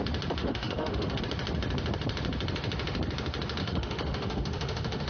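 Motorboat engine running steadily, a rapid, even putter.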